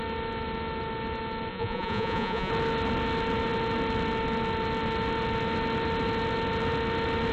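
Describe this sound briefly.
RC model aircraft's motor and propeller running at steady throttle, heard from a camera on board: a steady whine over wind noise on the microphone.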